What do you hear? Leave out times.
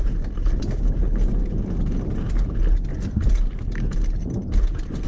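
Mountain bike ridden fast down a dirt forest trail, heard from a camera on the bike or rider: a heavy low rumble of wind and tyres on dirt, with frequent rattles and clicks from the bike's chain and frame over the bumps.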